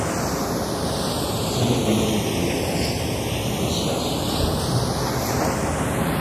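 Steady rushing noise with no distinct event in it, like wind or surf.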